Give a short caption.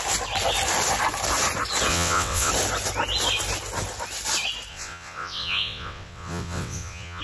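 A dog panting close by, in stretches, with short high chirps scattered throughout.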